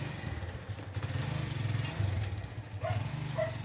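A small motorcycle-type engine running steadily, a low, uneven rumble.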